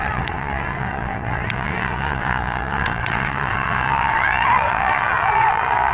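Large outdoor crowd, many voices shouting and calling over one another, with a few sharp knocks.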